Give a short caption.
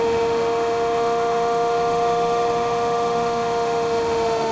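A 1973 Caravelle fishing boat's rebuilt engine running under way.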